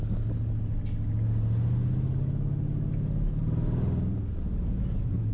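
SRT V8 engine running at low cruising speed, heard from inside the cabin with low road rumble. The engine note rises slightly over the first couple of seconds and drops back after about four seconds.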